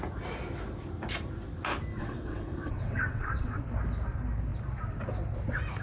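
Farmyard fowl and small birds calling in short chirps. Two sharp knocks come about a second and a half and one and a half seconds in, the second much the louder.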